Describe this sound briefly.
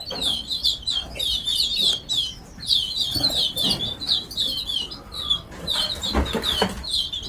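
Canaries and goldfinch mules in cages chirping busily.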